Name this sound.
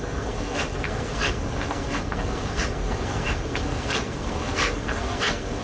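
breathing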